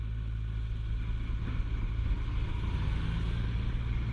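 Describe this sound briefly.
Suzuki GSF1250S Bandit's inline-four engine running steadily at road speed under wind and road noise.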